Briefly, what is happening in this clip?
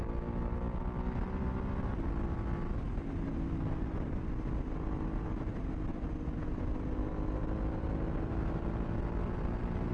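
Motorcycle engine running hard at highway speed.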